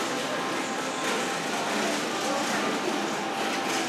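Steady rushing background noise of a busy indoor shopping mall, with faint voices mixed in.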